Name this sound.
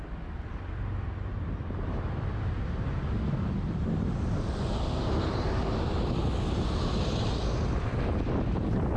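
vehicle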